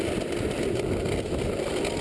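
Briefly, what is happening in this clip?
Drift trike coasting fast down an asphalt road: its wheels rumbling on the tarmac, mixed with wind rushing over the on-board microphone, steady throughout.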